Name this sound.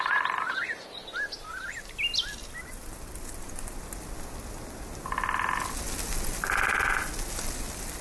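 frogs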